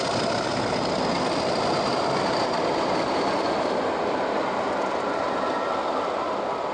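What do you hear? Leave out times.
Class 37 diesel-electric locomotive's English Electric V12 engine under power as it pulls a train away.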